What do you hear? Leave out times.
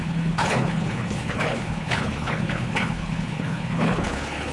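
Backhoe loader's engine running steadily.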